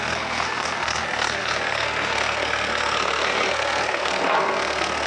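Farm tractor's diesel engine running steadily as the tractor pulls a land roller over prepared ground.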